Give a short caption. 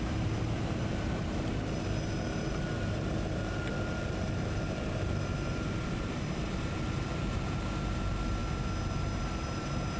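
De Havilland Canada DHC-2 Turbo Beaver's turboprop engine and propeller running steadily: an even drone with several constant high whining tones.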